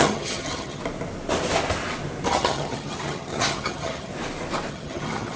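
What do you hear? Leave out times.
A plastic car head unit handled and set against foam packing.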